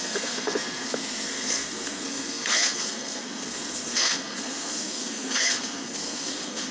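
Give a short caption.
Small electric servos and retract units of a radio-control F6F Hellcat model whirring in short bursts as the tail-wheel retract and cowling flaps are cycled.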